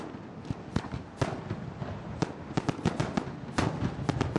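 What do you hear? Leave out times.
Daytime aerial fireworks: a dense, irregular barrage of sharp bangs from small shells bursting in the sky.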